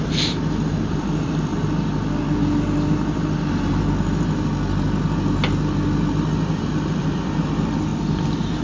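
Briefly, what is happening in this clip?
JCB 3DX backhoe loader's diesel engine running steadily while the backhoe digs soil.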